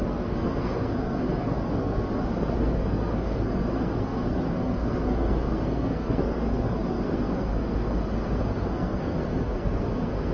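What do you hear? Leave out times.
Steady road and engine noise inside a moving car, with tyre noise on a wet road at about 35 mph.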